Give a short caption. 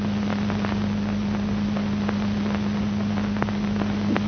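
Steady low electrical hum with hiss and many scattered clicks and crackles, growing slightly louder across the stretch: the background noise of an old film soundtrack transfer with nothing else on it.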